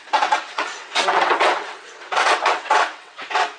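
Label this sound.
knocks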